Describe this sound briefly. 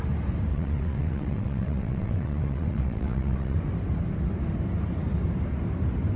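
Airliner cabin noise: a steady, loud low rumble of engines and airflow, with no breaks.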